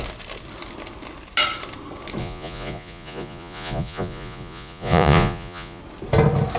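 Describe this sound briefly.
Hot air-fried food being scraped and tipped out of a nonstick air fryer basket onto a plate: a fork and knife clink and scrape in the basket, and there is a soft sizzle from the just-cooked food. Several sharp knocks of the basket and cutlery against the plate and board stand out.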